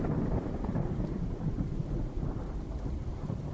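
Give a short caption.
Thunderstorm sound: a continuous low rumble of thunder over steady rain, loud and even.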